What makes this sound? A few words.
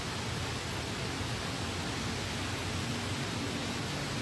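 ambient noise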